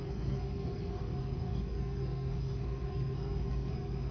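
Steady drone of a Boeing 777-300ER's GE90 turbofan engines running at low power, heard from inside the cabin: a low rumble with a few held hum tones, even throughout.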